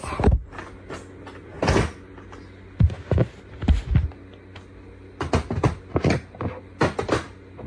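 Handling noise: irregular knocks, clicks and bumps as a phone is set down and plastic nail-supply organizer cases and drawers are moved about on a desk, with a short lull about four and a half seconds in.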